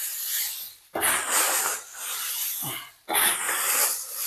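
Dried red chillies and roasted whole spices rustling and crackling as they are scooped and tossed by hand in a large plastic basin: repeated sudden rustling bursts, each fading over about a second.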